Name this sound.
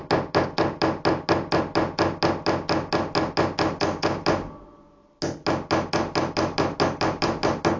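hammer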